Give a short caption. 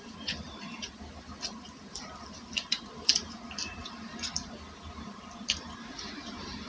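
Steel fork clicking and scraping against a stainless steel plate as food is cut and picked up: about eight short, sharp clicks scattered through a quiet background.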